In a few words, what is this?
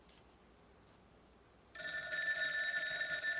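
telephone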